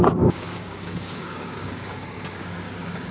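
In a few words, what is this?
nail gun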